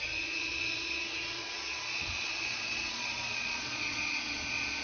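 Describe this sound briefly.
Small high-speed rotary tool spinning up quickly, running with a steady high whine.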